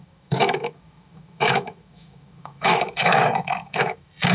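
Handling noise close to the microphone: about five short rustles and scrapes as fingers work among a fan of makeup brushes, ending in a sharper, louder bump near the end.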